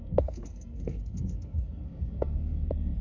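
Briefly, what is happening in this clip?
Road noise heard from inside a moving car in town traffic: a steady low rumble of engine and tyres, with scattered small knocks and rattles.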